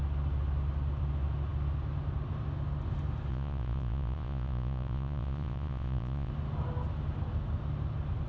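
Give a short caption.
Steady low engine and road rumble heard inside the cabin of a moving car driving through a road tunnel.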